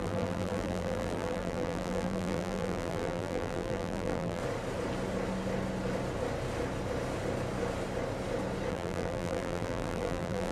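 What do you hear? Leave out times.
Steady mechanical drone with a low hum that drops out and comes back several times.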